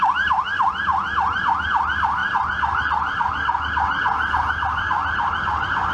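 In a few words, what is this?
siren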